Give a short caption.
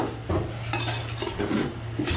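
Wire whisk beating thick chocolate cake batter in a glass bowl, with irregular clinks and scrapes of the wires against the glass.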